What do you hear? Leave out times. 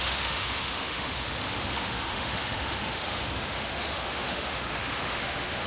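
Floodwater rushing and churning across a street, a loud, steady rush of water.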